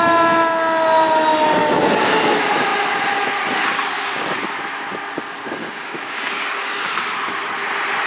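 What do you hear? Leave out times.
Emergency vehicle going by with engine and road noise.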